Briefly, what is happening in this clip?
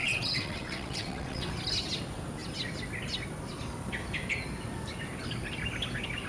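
Yellow-vented bulbul chirping and chattering in quick, bubbly phrases, coming in three long bouts with quieter gaps between them, over a steady high hiss.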